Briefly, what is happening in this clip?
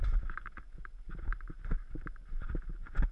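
Mountain bike ridden over a bumpy dirt singletrack: a constant clatter of knocks and rattles from the bike over roots and bumps, with wind rumbling on the microphone.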